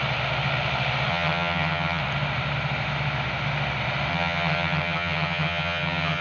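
Combine harvester's diesel engine running at a steady drone as it harvests rice, a low hum under a dense mechanical hiss.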